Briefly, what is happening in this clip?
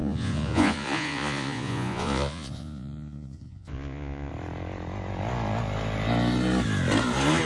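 Dirt bike engines revving, the pitch climbing and falling again several times.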